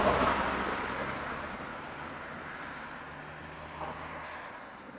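Street noise with a low, steady engine hum, fading away steadily.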